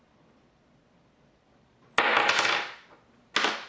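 An AA alkaline battery clattering on a hard desk top: a rattling run of quick knocks about two seconds in as it bounces, then a single shorter clack near the end. In this drop test, a bounce like this marks the battery as dead.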